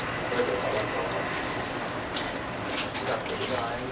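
Steady hiss of a tap running into a stainless steel sink, with a few faint knife clicks on the chopping board near the end as a raw chicken thigh is cut open.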